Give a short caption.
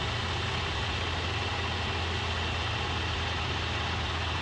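Robinson R-22 helicopter running steadily in low flight and a running landing, heard from a camera mounted outside under the fuselage: a constant low drone of the engine and rotors under a steady rush of wind and airflow.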